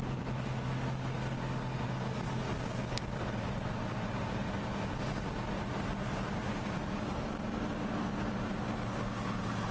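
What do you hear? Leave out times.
Car driving at highway speed, heard from inside the cabin: steady road and tyre noise with a low engine drone.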